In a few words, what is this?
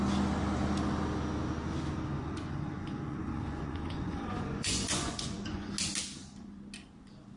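torque wrench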